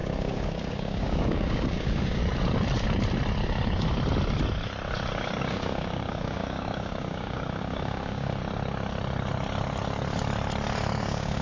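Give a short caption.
A boat's engine runs with a steady low drone.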